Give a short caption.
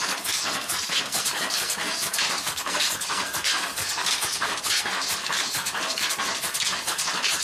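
Old Ruston Hornsby stationary diesel engine running steadily, with a rapid, even mechanical clatter.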